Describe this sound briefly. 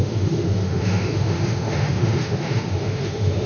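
Two-line facial tissue folding machine running.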